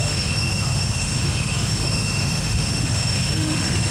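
Outdoor insect chorus: a steady, unbroken high buzzing trill over a low rumble, with a few faint short chirps.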